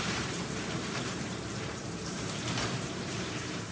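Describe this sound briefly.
Shower water running steadily, spraying into the tub behind the curtain.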